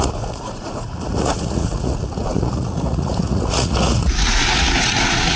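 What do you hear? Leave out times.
Skis scraping and clattering over rough, uneven snow in irregular clicks.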